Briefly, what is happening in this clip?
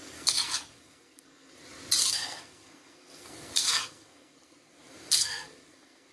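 Metal spatula scraping and tossing shrimp and vegetables around a hot wok, with food sizzling underneath.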